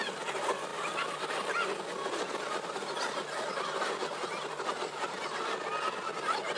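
Hoola Loop roller coaster cars running along the steel track with a rapid mechanical rattle and clatter, mixed with short squeaks.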